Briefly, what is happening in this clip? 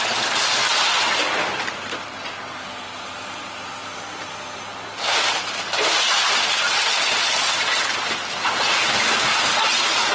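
Excavator's diesel engine running steadily under load while its bucket rips into a timber building.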